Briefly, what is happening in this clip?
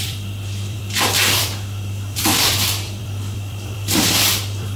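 Kitchen knife slicing through a bunch of green leaves on a wooden chopping board.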